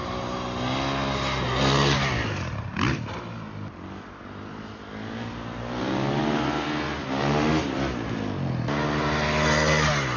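Dirt bike engine revving hard and shifting up through the gears, its pitch climbing and then dropping several times as the bike accelerates, lets off and gets back on the throttle.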